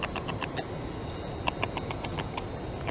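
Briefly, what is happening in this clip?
North American beaver chewing leaves and twigs up close.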